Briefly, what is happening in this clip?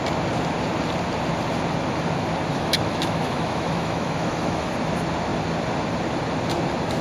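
Steady outdoor background rush with a low hum under it, and a few faint clicks.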